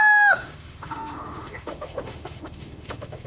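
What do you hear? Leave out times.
Rooster crowing: a few short broken notes.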